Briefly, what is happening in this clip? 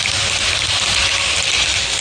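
HO-scale model trains running on the layout's track: a dense patter of small metal wheels clicking over rail joints with a steady hiss. It eases off as one train runs away.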